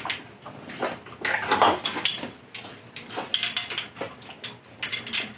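Heavy stainless steel shackles clinking and rattling against each other while being handled and fitted onto a rope mooring bridle, in about four short spells of metallic clinks.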